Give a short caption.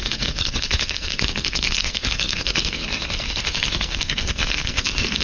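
Rubber gloves rubbing and crinkling close to a binaural microphone.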